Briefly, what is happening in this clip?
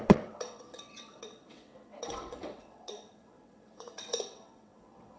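A spoon knocking against a plastic food tub as fruit is stirred.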